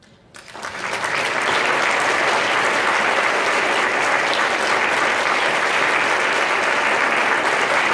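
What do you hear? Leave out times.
A symphony orchestra's final chord dies away.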